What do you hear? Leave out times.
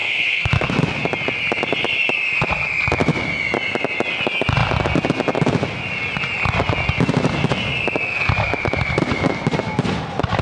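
Dense fireworks barrage.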